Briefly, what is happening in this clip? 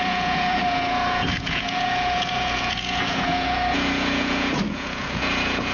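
Hydraulic log splitter running steadily, its ram driving oak pieces onto the wedge so the wood cracks and splinters. There are several sharp cracks, and a high whine in the machine's drone breaks off and returns several times.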